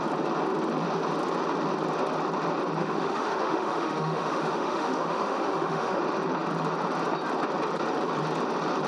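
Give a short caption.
A train running: a steady mechanical running noise that holds at one level throughout, without pauses or a clear beat.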